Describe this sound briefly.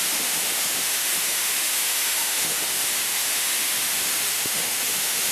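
Waterfall: river water pouring over rock ledges into a pool, a steady rushing noise.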